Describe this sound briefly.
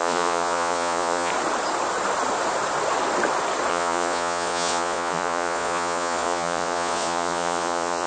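Shallow river water running steadily over rocks, an even rushing sound. A few brief knocks and rustles come through.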